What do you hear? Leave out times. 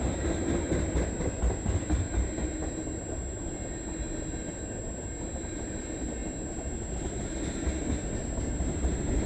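Freight train of tank cars rolling past close by: a steady rumble and clatter of steel wheels on the rails, swelling and easing as the cars pass.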